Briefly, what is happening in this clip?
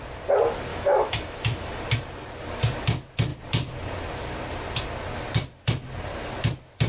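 Sharp hammer strikes in quick runs on an Echo CS-400EVL chainsaw.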